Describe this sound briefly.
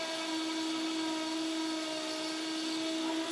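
Milwaukee M12 Fuel brushless hammer drill drilling into brick in hammer mode.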